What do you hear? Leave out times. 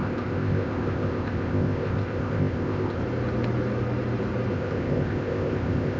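Steady machine hum, even and unchanging, with a few faint ticks.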